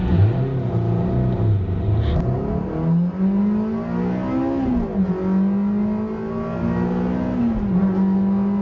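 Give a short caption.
Ferrari 360 Modena's V8 engine under hard acceleration, heard from inside the cabin. The revs climb and drop sharply again and again as the F1 paddle-shift gearbox changes gear, with steadier stretches between the pulls.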